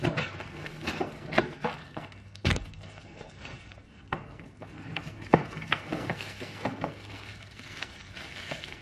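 Cardboard and plastic packaging rustling, with hard plastic vacuum-cleaner parts knocking as a new vacuum is unpacked by hand. There is one sharp knock about two seconds in.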